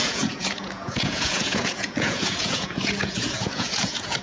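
Cardboard shipping box and its packing being opened and handled by hand: scattered knocks and rustles, a few sharp ones about a second apart.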